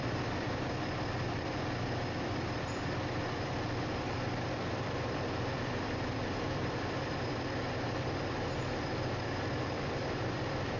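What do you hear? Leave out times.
Ship's engine-room machinery running: a loud, steady low drone with a thin, constant high whine above it.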